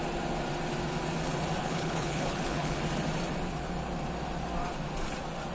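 Scania CL94UB city bus heard from inside the passenger cabin: the engine runs steadily under a low rumble, with a faint high whine that fades out midway. About five seconds in comes a brief, louder noise.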